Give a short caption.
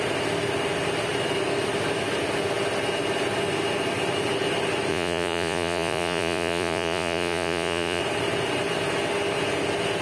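Passenger riverboat's engine running steadily underway, a loud, even hum.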